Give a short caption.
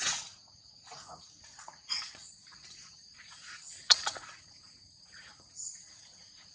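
Steady high-pitched chorus of insects, with scattered short clicks and rustles.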